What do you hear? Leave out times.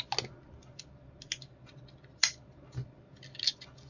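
Irregular sharp clicks and light taps of small plastic model-kit parts being handled and pressed into place.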